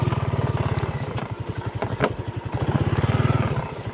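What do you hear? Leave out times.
Small motorcycle engine running steadily, a loud, low, fast-pulsing hum.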